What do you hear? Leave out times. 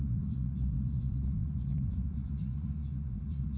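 BMW E46 driving on a town road, heard from inside the cabin: a steady low rumble of engine and tyres.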